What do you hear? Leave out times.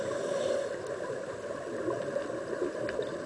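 Scuba regulator breathing heard underwater: several loud bursts of exhaled bubbles gurgling up, with fainter hissing inhalations between, over a steady watery hiss.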